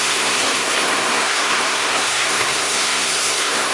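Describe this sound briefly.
Corded electric dog clippers running steadily as they shave through a Husky's thick coat, a continuous whirring hiss.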